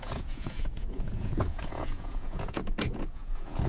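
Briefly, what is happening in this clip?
Cabin sound of a 1987 BMW 525e's 2.7-litre straight-six running at low revs while driving, with steady road rumble.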